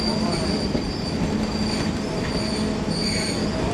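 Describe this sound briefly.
Train cars rolling on the rails, heard from an open passenger car.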